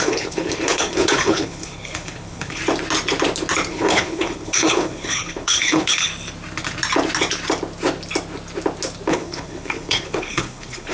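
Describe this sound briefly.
Metal teaspoon clinking and scraping against a glass bowl and a plastic tub as a creamy spread is scooped out and stirred into flaked tuna.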